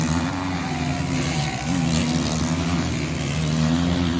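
Motocross bike engines revving, their pitch rising and falling again and again as the riders work the throttle.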